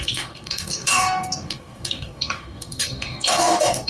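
Fish frying in a pan of hot oil: irregular crackling and popping, with a few short clinks and a louder burst about three and a half seconds in.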